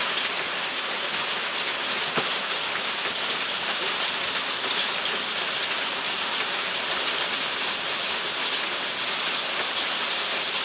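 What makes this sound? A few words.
rain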